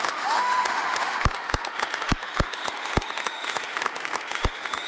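Theatre audience applauding: a dense, steady wash of clapping with single sharp claps standing out.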